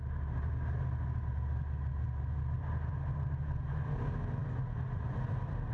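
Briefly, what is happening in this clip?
Race truck's engine heard from inside the cab, running hard at racing speed, its pitch rising and falling with the throttle through the laps.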